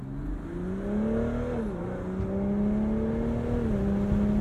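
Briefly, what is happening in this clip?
BMW Z4 M40i's turbocharged B58 inline-six accelerating under extra throttle, getting louder as it pulls. Its pitch climbs.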